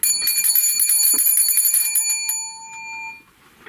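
Small hand bell (a theatre bell) shaken rapidly for about two seconds, then its ring dying away: the signal that the puppet show begins.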